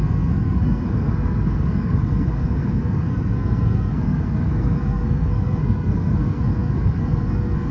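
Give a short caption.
Airliner cabin noise of a Boeing 737-800 in flight: a steady low rumble of its CFM56-7B engines and airflow, with a thin steady hum over it.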